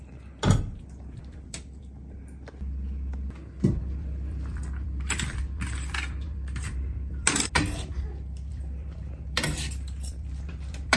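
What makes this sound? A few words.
cooking utensils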